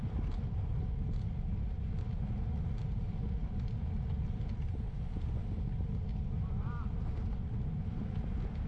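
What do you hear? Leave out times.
Steady wind rushing over the microphone of a camera riding on a moving bicycle, with road and tyre noise from riding on asphalt underneath.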